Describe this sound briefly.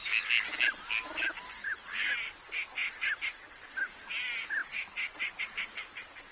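Ducks calling.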